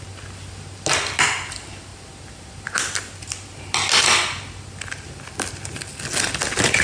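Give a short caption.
Hands pressing and pulling sticky slime and a squishy toy in a glass dish.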